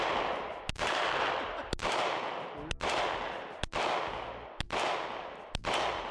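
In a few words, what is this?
pistol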